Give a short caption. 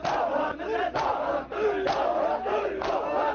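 Crowd of men chanting in mourning while beating their chests in matam.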